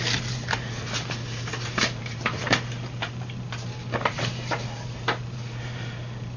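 Crisp paper rustles and light clicks in quick, irregular succession as a folded paper instruction sheet is handled, thinning out near the end.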